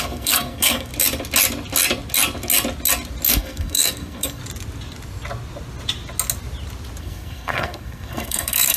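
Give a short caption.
Ratchet wrench backing out the front fender's Allen mounting bolts.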